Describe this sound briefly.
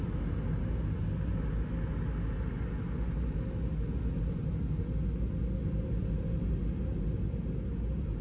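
Mark VII soft-touch in-bay car wash machinery working around the car, heard from inside the car.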